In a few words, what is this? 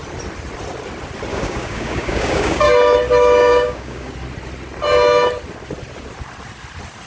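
vehicle horn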